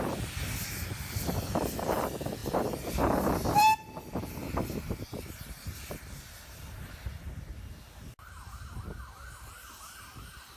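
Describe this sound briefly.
Small vertical-boiler steam locomotive hissing steam and chuffing as it works.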